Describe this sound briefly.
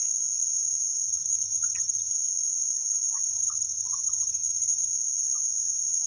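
Steady, high-pitched chorus of insects from the surrounding forest, running without a break.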